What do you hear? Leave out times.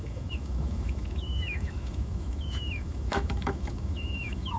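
A short-handled adze chopping dry wooden boards into kindling.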